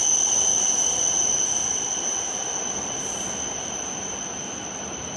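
Shinkansen train braking to a stop at the platform, a steady high-pitched brake squeal over the rumble of the train, easing slightly in level.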